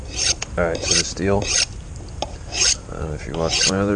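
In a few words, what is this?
knife sharpening steel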